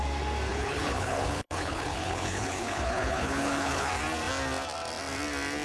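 Freestyle motocross dirt bike engines revving, their pitch rising and falling, with the sound cutting out for an instant a little under two seconds in.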